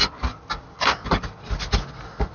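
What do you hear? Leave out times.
Irregular small clicks, taps and knocks of tools and parts being handled and set down on a workbench.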